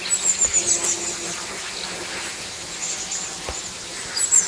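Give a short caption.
Bees buzzing faintly and steadily among flowers, with small birds chirping.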